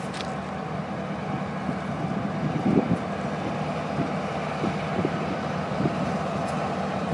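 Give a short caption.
Two Norfolk Southern GP38-2 diesel locomotives, EMD V16 two-stroke engines, running as they approach with a freight train, their drone growing steadily louder. Gusts of wind buffet the microphone with a few low thumps.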